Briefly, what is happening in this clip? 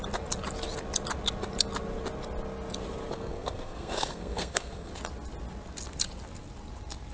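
A person eating close to the microphone: chewing, with a run of short clicks and scrapes from chopsticks against a rice bowl, over a steady low hum.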